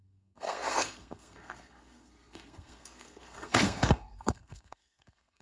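Rustling, scraping noise that starts suddenly, swells into a louder clatter about four seconds in, then ends in a few sharp clicks.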